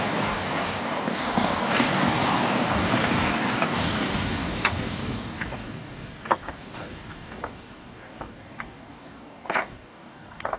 南田村, Daren Township - Sound of the waves
Sound of the waves, In the circular stone shore, The weather is very hot
Zoom H2n MS +XY
Taitung County, Taiwan, 5 September 2014, 15:30